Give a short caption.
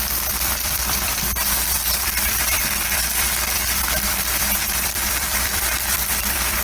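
Takoyaki batter of okonomiyaki flour and shredded cabbage sizzling steadily in the wells of a hot takoyaki plate. A few light taps of the bamboo skewer turning the balls can be heard now and then.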